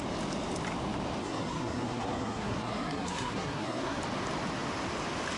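Steady roar of ocean surf breaking on the beach, with wind buffeting the microphone and a few faint clicks.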